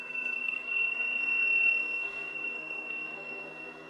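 Wheels of a Matterhorn-Gotthard-Bahn HGe 4/4 II rack-and-adhesion train squealing: one high steady tone that swells about a second in and fades near the end, over the train's low running noise.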